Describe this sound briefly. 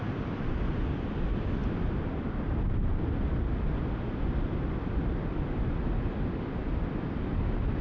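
Heavy ocean surf breaking and washing steadily, with wind gusting on the microphone in low rumbles now and then.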